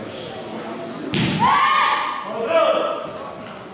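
A sharp thud about a second in, then loud kihap shouts from the two young taekwondo athletes as they finish a move of their pair poomsae, in two parts with the second shout near the three-second mark.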